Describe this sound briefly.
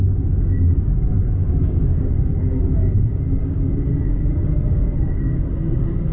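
Huangpu Line 1 tram in motion, heard from on board.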